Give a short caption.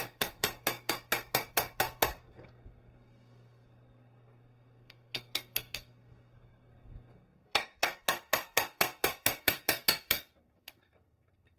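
Hammer tapping a steel shaft down into a Wheel Horse 8-speed transaxle case.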